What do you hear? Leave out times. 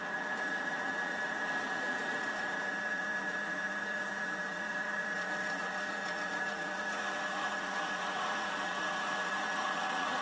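Milling machine running.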